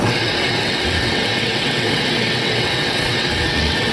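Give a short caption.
Citizen-Miyano BNX-51MSY CNC turret lathe machining a bar part, spindles and live turret tools cutting at once.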